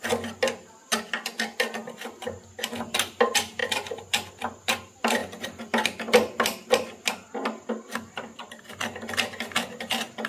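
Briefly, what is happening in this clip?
Hand tool scraping and tapping in quick strokes against the rusty sheet-steel housing of an old banana chopper beside its electric motor.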